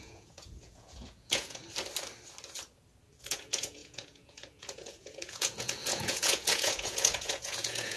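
Packaging crinkling and crackling while it is handled and cut open with dull scissors that struggle to cut. The crackles are scattered at first and grow denser over the last two seconds.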